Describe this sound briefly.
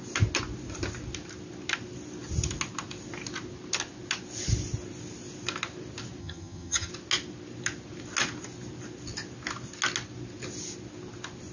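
Light, irregular plastic clicks and taps of a LEGO brick model being handled, its landing-gear parts knocked and fingered, with a few soft low bumps.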